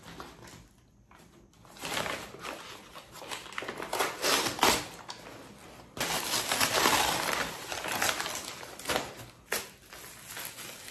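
Product packaging being handled and unwrapped: irregular crinkling and rustling with small clicks and knocks, coming in uneven spells that are loudest in the middle.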